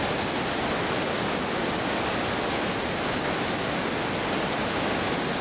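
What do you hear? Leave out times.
Whitewater rapids of a mountain river pouring over boulders: a loud, steady rushing roar of water.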